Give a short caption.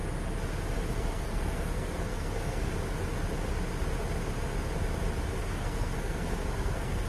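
Steady noise of a car running, heard from inside the cabin.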